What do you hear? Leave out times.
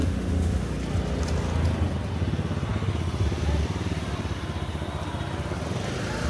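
Motorbike engines running close by in street traffic, with people's voices faintly underneath.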